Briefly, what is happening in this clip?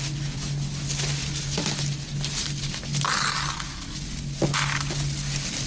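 A plastic shop carrier bag and paper rustling and crinkling as a purchase is bagged.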